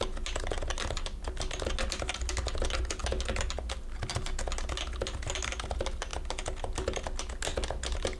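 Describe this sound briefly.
Fast continuous typing on an unmodified HHKB Professional 2 with stock 45 g Topre electrostatic capacitive switches and blank PBT keycaps, on a cloth desk mat.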